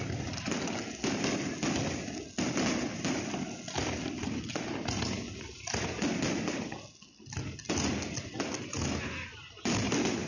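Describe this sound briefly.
Fireworks display.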